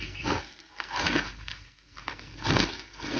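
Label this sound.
straw rustling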